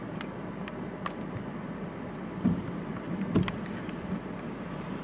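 A car running steadily, a low hum under an even rushing noise, with two dull thumps near the middle.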